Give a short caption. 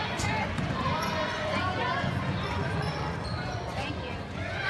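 Basketball being dribbled on a hardwood gym floor, with voices of players and spectators calling out throughout.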